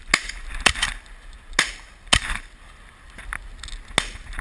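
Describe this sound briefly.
Canada geese honking as a flock comes over, building from a lone call into many.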